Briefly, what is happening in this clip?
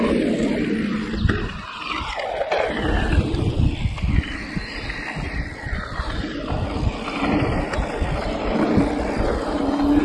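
Wind rushing over the camera microphone while an e-mountain bike rolls fast down a dirt and gravel trail, tyres crunching and the bike rattling over bumps.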